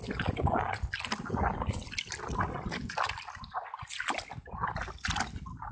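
Water lapping and sloshing against an inflatable kayak's hull, with irregular small splashes and drips.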